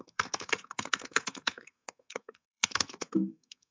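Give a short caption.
Fast typing on a computer keyboard.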